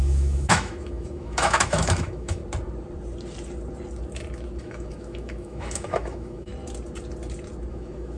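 Kitchen work sounds: a utensil scraping and tapping against dishes in short, scattered strokes, with small clicks, over a low steady hum.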